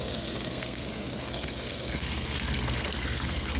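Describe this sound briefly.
Breaded flounder fillets sizzling in hot oil in a frying pan, with small crackles.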